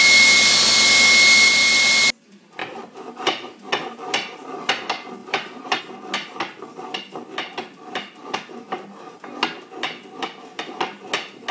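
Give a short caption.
JET thickness planer running on a hardwood panel. After a short break, a sliding table saw runs with a high steady whine and a lower tone that comes in and drops out as it crosscuts the glued-up strips.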